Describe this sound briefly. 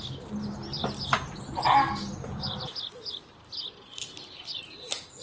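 Small birds chirping on and off.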